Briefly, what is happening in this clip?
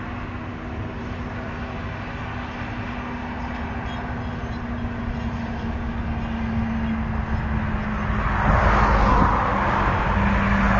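John Deere 7530 tractor's diesel engine running steadily under load as it pulls a plough.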